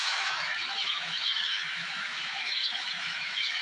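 CO2 fire extinguisher discharging through its horn in a loud, steady hiss, its wheel valve opened, as the gas is aimed at the base of a burning tray.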